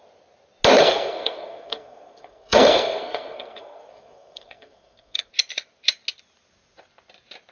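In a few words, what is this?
pistol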